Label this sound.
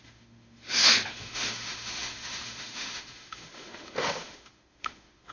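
cellophane wrapping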